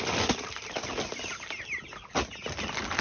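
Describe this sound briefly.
A flock of young broiler chickens flapping their wings and scratching in straw bedding, with some clucking and a few short high chirps, in irregular bouts of rustling throughout.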